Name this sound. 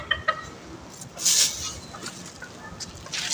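chicken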